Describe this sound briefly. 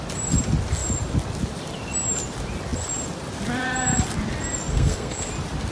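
Zwartbles sheep bleating.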